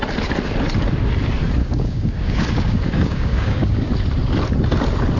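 Wind rushing over the microphone of a camera on a downhill mountain bike at speed, with the tyres and bike clattering over a rough, rocky gravel track.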